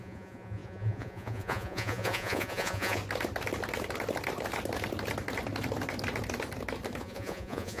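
Applause of many people clapping, starting about one and a half seconds in and easing off near the end.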